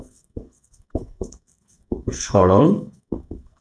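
Marker pen writing on a whiteboard: a run of short separate strokes as letters are written, with a man's spoken word partway through.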